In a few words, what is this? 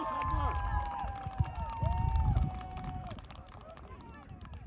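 children shouting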